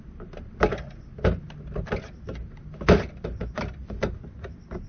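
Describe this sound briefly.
Irregular light clicks and knocks of hands handling a model truck trailer's clear plastic fish tank, over a faint steady low hum.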